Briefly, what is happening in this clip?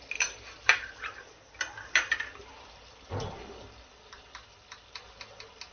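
Clicks and taps of a spoon and spatula on a nonstick pan as fresh cream is spooned into thick methi matar curry, over a faint sizzle from the pan.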